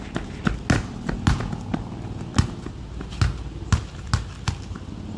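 A soccer ball bouncing on a concrete driveway: a series of sharp, unevenly spaced thumps that grow fainter as the ball moves away.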